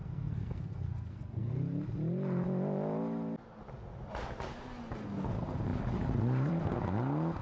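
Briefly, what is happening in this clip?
Rally car engines revving hard through the gears.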